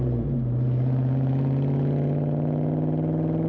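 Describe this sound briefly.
A 99–04 Mustang GT's 4.6-litre V8 exhaust heard at the tailpipe while driving, through a DNA Motoring cat-back with a JBA off-road H-pipe.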